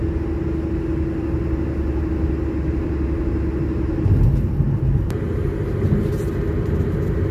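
Car driving along a road: a steady low rumble of tyres and engine with a steady hum over it, which drops away about three and a half seconds in and comes back slightly higher in pitch.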